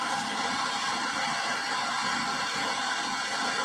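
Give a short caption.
Steady rushing of an industrial basket washing machine's side channel blower, driving hot air through the wash chamber in the drying phase.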